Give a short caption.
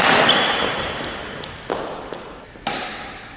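Badminton racquets striking a shuttlecock back and forth in a long rally.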